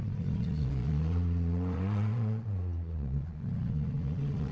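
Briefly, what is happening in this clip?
Car engine heard from inside the cabin as the car pulls away.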